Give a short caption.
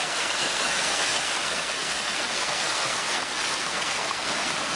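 Sailboat motoring on flat calm water: a steady rush of water along the hull and wind on the microphone, with the inboard engine's low, steady hum underneath.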